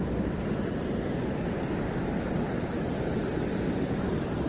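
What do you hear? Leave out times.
Steady rush of water pouring over a low dam spillway into churning whitewater, with a few faint clicks.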